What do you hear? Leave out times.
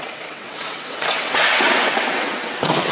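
Hockey skate blades scraping and carving on the ice as a skater drives in with the puck.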